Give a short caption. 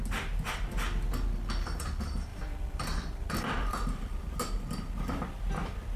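BRS titanium backpacking stove being screwed onto a gas canister and handled: irregular light clicks and taps of metal parts.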